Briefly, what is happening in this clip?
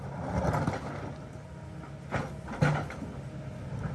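Kobelco excavator's diesel engine running steadily under load, with irregular clanks and scrapes of the steel bucket working against rock.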